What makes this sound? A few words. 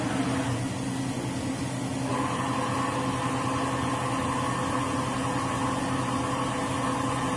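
CNC machining center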